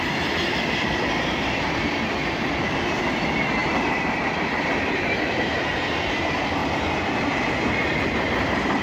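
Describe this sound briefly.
Mixed freight train cars (tank cars, lumber flatcars, boxcars) rolling past close by: a steady rumble and clickety-clack of steel wheels over rail joints.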